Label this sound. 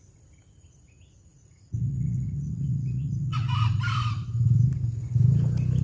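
junglefowl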